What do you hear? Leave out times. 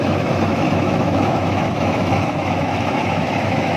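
Rice combine harvester running steadily as it cuts and threshes paddy.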